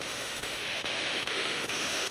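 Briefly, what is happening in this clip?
Spirit box sweeping through radio stations: a steady hiss of static chopped by quick clicks as it jumps from frequency to frequency.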